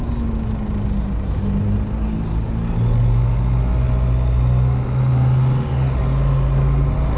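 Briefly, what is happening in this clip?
Car driving, with the engine note rising and falling as it speeds up and slows, over a steady low road rumble.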